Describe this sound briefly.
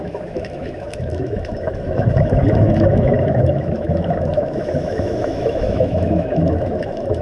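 Underwater ambience heard through a camera housing.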